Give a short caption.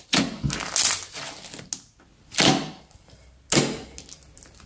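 Hands squeezing, folding and stretching crunchy beaded slime.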